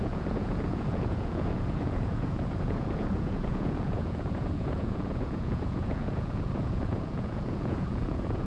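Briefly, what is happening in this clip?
Wind buffeting the microphone of a camera mounted on a tandem hang glider in flight, a steady low rumbling rush of air.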